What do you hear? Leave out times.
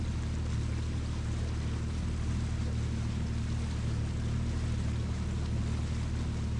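Outboard motor on a small boat running steadily under way.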